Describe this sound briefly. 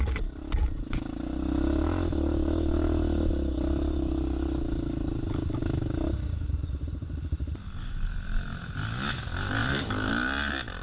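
Honda Tornado dirt bike's single-cylinder four-stroke engine, bored out to 293 cc, revving up and down under changing throttle on a rough trail. Clatter and knocks from the bike run through it.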